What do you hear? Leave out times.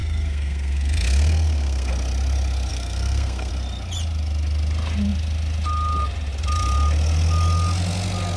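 LPG forklift engine running and revving up now and then.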